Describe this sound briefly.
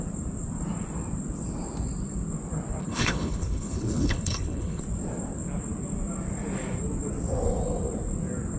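Insects calling in one steady, high-pitched drone, with a few sharp clicks.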